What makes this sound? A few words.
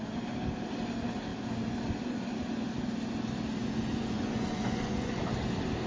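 wheel loader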